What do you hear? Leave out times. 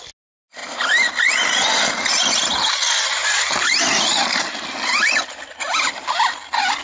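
Arrma Kraton 4S RC monster truck's brushless motor whining as it revs up and down again and again, with its tyres scrabbling over gravel and wood chips.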